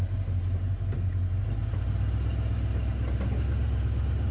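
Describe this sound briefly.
1976 Ford Bronco's V8 running through its new exhaust, heard from inside the cab while driving, its low note stepping up and down several times with the throttle and road speed. A few brief knocks and rattles.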